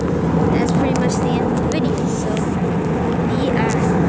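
Steady drone of a jet airliner's engines and rushing air, heard inside the passenger cabin in flight, with voices talking over it now and then.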